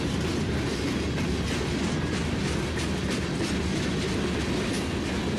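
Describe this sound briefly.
Freight cars of a passing Norfolk Southern mixed freight train rolling by: steady noise of steel wheels on rail, with rapid clicking as the wheels cross rail joints.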